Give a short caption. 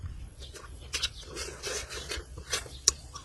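Close-up eating sounds of a man biting and chewing cooked snake meat.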